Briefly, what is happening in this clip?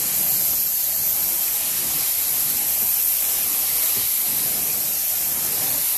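Carpet-cleaning extraction wand being worked over carpet.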